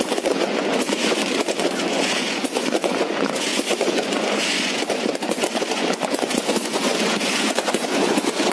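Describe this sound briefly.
Dense, continuous crackling and popping of many fireworks and firecrackers going off at once.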